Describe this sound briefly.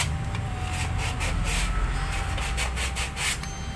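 Hand lever grease gun being pumped to pack a wheel bearing with grease, its lever and plunger making repeated short scraping strokes.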